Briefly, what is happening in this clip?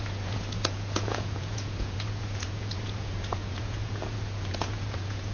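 Tiny puppy eating from her food bowl.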